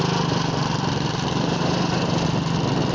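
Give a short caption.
Heavy-haul truck engine running steadily at low speed, pulling a long multi-axle trailer loaded with a concrete bridge girder.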